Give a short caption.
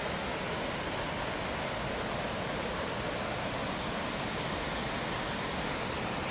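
River water pouring over a curved concrete dam spillway and churning in the white water below.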